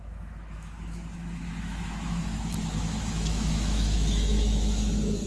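A motor vehicle passing close by: its low engine hum builds over about four seconds, peaks, then fades away near the end.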